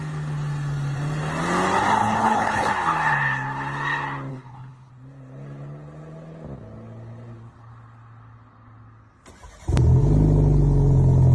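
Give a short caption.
BMW 330i G20's 2.0-litre turbo four-cylinder as the car drives past.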